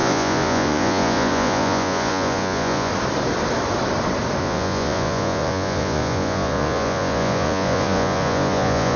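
Large ocean waves breaking into whitewater: a steady, unbroken wash of heavy surf.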